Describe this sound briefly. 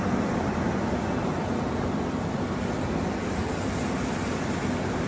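Steady machinery drone of an electroplating line: a constant even noise with a low hum under it, unchanging throughout.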